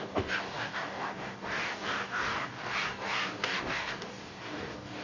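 A cloth towel wiping down a damp, textured plastic engine-bay cover in quick back-and-forth rubbing strokes, with a couple of sharp clicks. The strokes thin out near the end.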